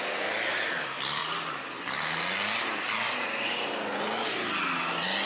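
Open-class 4x4 off-road race car's engine revving hard, its pitch rising and falling again and again as the throttle is worked.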